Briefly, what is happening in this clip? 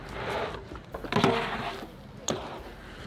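BMX bike riding a concrete bowl: the tyres hiss on the concrete in swells as it carves the transitions, broken by sharp knocks and clacks from the bike.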